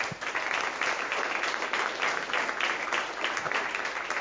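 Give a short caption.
Audience applauding.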